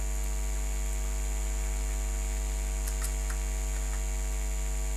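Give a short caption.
Steady electrical mains hum with a stack of overtones and a thin high whine, with a few faint clicks.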